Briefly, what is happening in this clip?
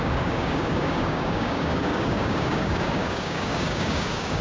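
Ocean surf breaking and washing over sandstone rock ledges, with wind buffeting the microphone.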